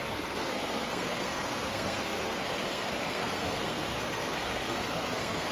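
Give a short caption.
Small waterfall splashing down stepped rock ledges into a fast-flowing creek: a steady, unbroken rush of falling water.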